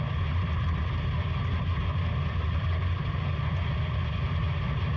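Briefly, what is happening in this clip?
Dirt-track pro truck's race engine heard from inside the cockpit, running loud at a steady speed.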